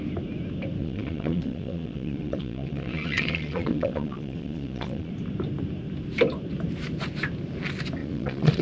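Water washing softly against a small boat's hull, with scattered light clicks and knocks that come more often in the second half as the angler plays a hooked flathead on rod and reel and moves about the deck.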